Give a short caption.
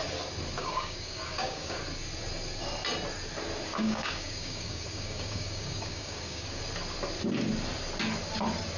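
A long metal spatula scrapes and knocks against a black iron karahi as raw chicken pieces are stirred into a simmering gravy.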